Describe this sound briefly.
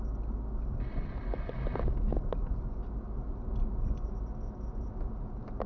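Car cabin noise while driving: a steady low rumble of engine and tyres on the road, with scattered sharp clicks and knocks from the car.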